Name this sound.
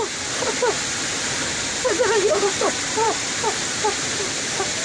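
stream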